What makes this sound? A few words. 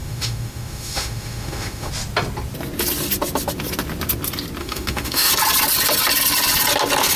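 track saw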